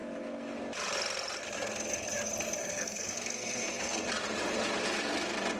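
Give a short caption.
Wen benchtop drill press running, its bit cutting through a 1084 high-carbon steel knife blank.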